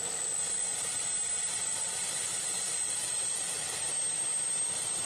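Turbine helicopter running on the ground: a loud, steady high-pitched turbine whine over a constant rush of engine and rotor noise.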